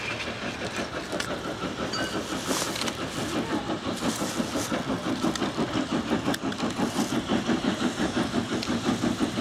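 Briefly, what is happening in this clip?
LSWR M7 class 0-4-4 tank steam locomotive approaching under steam.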